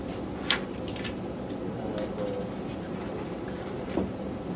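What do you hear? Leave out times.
A few sharp clicks from laptop keys and touchpad buttons being pressed, over a steady room hum.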